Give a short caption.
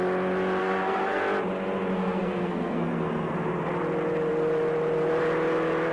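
Short-track race truck's engine heard from inside the cab at racing speed.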